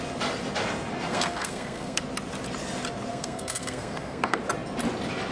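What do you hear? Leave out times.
Dishes and tableware clinking and knocking in a small eatery: irregular sharp clicks, a few in quick clusters, over a steady background of room noise.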